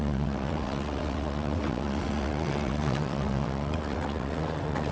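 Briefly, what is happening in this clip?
Motorboat engine running under way.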